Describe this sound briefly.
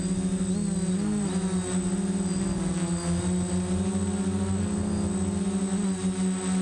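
Electric motors and propellers of a small multirotor drone running with a steady, loud whine, heard close up from the GoPro Hero 3 mounted on the craft.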